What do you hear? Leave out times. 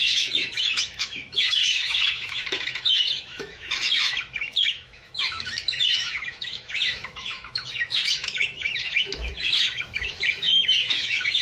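Small cage birds chirping and twittering in quick repeated bursts, with short pauses between runs.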